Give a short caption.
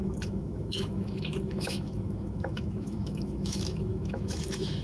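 Close-miked chewing and soft mouth sounds of eating sticky rice cake, with scattered small crackles as its dried leaf wrapper is peeled back, over a steady low hum.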